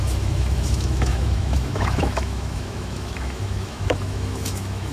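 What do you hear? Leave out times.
Water poured from a plastic mug over a person, splashing and trickling off onto the ground in repeated scoops.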